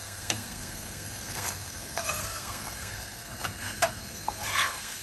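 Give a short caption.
Ghee sizzling under a paratha on a hot tawa as it is roasted, a steady faint hiss. Scattered scrapes and clicks of a metal spatula pressing and turning the paratha on the griddle.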